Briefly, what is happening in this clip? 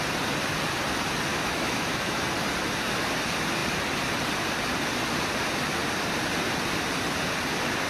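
Steady rush of the Brooks River's rapids and falls, an even, unbroken wash of water noise.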